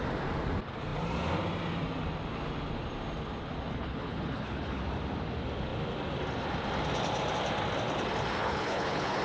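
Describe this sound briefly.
Convoy of Tatra 815 eight-wheeled fire-brigade trucks driving past, diesel engines and tyres swelling as each truck passes.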